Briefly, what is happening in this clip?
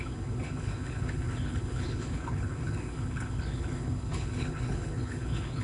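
A metal wire whisk beating a thin egg-and-milk batter in a glass dish, with irregular light clicks of the wires against the glass over a steady low hum.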